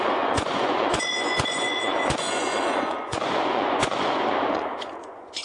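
Springfield EMP 9mm 1911 pistol fired in a quick string of about six shots over four seconds at steel targets. Each hit steel plate rings with a clang that hangs between the shots, and the ringing fades out about four and a half seconds in. A few short metallic clicks come near the end.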